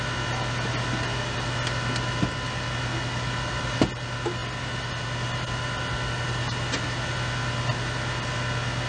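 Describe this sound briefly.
Hydraulic rescue-tool power unit running steadily with a constant engine drone while the spreaders and cutters work on a crashed minivan's door, with a few sharp cracks of metal and glass giving way.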